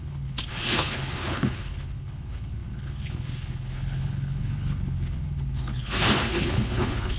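Hand sloshing in water inside an old tin tank as washed sand is dropped in: soft splashes about half a second in and again near the end, over a low steady hum.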